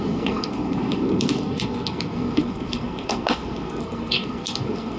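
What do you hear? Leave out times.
Sparrow chicks pecking at food.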